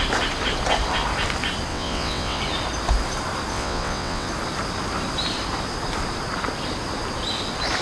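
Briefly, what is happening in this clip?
Steady chirring of insects in the background.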